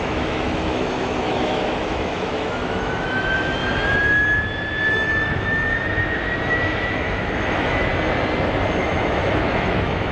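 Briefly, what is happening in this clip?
Airbus A300-600F's General Electric CF6-80C2 turbofans running as the jet lines up on the runway.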